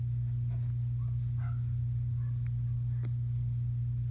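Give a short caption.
A steady low electrical or machine hum that does not change, with faint, short, scattered high chirps over it.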